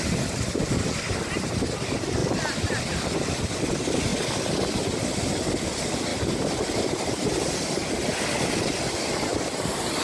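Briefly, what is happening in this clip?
Atlantic waves breaking and washing over a flat rocky shore.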